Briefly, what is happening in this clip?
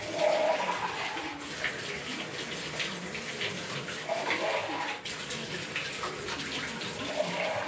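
Bathtub tap running steadily, water splashing in the tub while a cat is washed in it.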